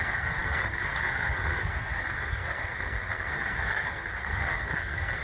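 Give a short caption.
Skis sliding and scraping over packed snow, with wind rushing over the microphone: a steady hiss over a low rumble.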